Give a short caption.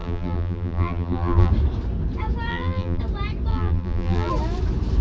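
Diesel engine and running noise of a Leyland Leopard PSU3R coach on the move, heard from inside the passenger saloon as a steady low rumble.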